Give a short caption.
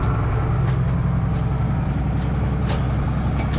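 Case tractor engine running steadily under load while pulling a spiked hay-field aerator, heard from inside the cab, with scattered light knocks and rattles.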